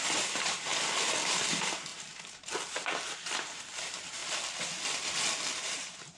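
A white plastic takeout bag and a Popeyes paper sandwich bag crinkling and rustling as they are handled, with a few sharper crackles partway through. It dies down near the end.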